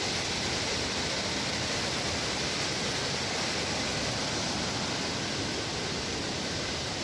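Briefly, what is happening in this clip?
Mountain stream and small waterfall rushing over rocks.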